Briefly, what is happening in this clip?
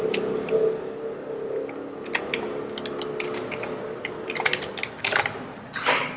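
Typing on a computer keyboard: irregular, scattered keystrokes, some in quick runs.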